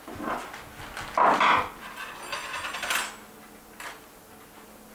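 Tools and metal parts being handled in a workshop: a few scattered clinks and knocks, the loudest about one and a half seconds in.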